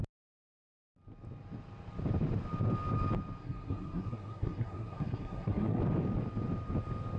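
Wind buffeting the microphone as a loud, uneven low rumble, over a faint steady whine of distant ship or pier machinery. The sound cuts out completely for about a second just after the start, then returns.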